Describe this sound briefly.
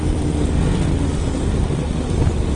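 High-revving engine winding down as the throttle is eased off, its pitch falling steadily from about 6,250 to about 4,350 rpm, over a steady rushing noise.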